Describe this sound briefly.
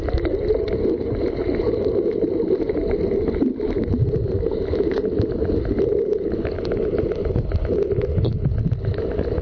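Underwater sound picked up by a camera held below the surface: a steady muffled rumble of moving water, with bubbling from swimmers' strokes and snorkels.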